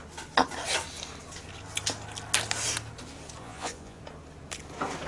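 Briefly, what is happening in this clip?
Eating sounds: scattered small clicks and soft, wet bites and chewing as a sauce-dipped soft bread is bitten and chewed close to the microphone.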